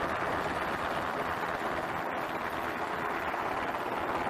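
A steady, even rushing noise of wind and rotor wash from a helicopter hovering overhead.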